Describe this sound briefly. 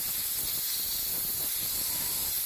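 A few sharp clicks from handling the small switch parts.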